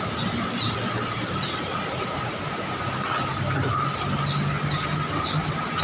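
Riding noise from a mountain bike on a dirt road: a steady high whine over a low rumble, with faint high chirps. A brief loud, sharp squeal comes near the end.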